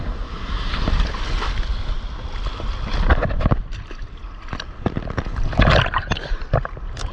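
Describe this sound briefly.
Breaking surf and water splashing and sloshing right at the microphone of a board-mounted camera riding through whitewater, over a constant low rumble of wind on the microphone.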